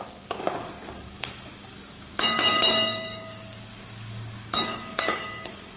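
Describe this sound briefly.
A spatula stirs and scrapes a metal pan of chopped vegetables frying in oil, over a steady sizzle.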